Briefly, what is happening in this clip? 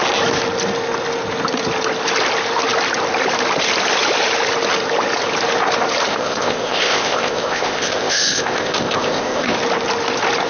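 Water rushing and splashing against a sailing kayak's hull, with the steady whine of its Torqeedo electric motor running.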